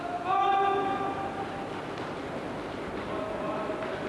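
A man's drawn-out shouted commands to a karate class, each call held long on one pitch. A loud call starts about half a second in and lasts about a second, and a fainter one comes near the end.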